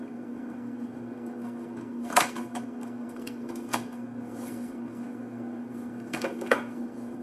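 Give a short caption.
Scattered clicks and knocks of a Sony VAIO laptop's plastic case being handled, turned over and set down on a table while its battery and optical drive are taken out.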